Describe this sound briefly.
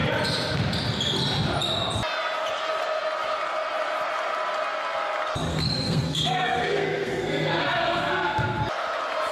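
Basketball in a gym: unclear voices and crowd noise, with a ball bouncing on a hardwood court.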